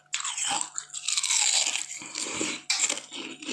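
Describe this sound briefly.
Close-up eating sounds of a person biting and chewing a crisp green leaf.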